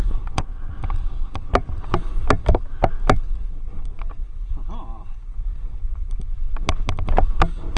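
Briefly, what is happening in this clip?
Skis sliding and turning through snow, a continuous rushing hiss with a low rumble on the microphone. Frequent sharp clicks and knocks come at irregular intervals throughout.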